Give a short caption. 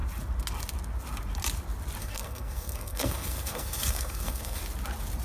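Dry grass and twigs crackling and snapping irregularly as a dog roots and pulls in dead brush and tramples matted dry grass, over a steady low rumble.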